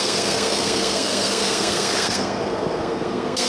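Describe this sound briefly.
Gravity-feed spray gun spraying clear coat in short passes.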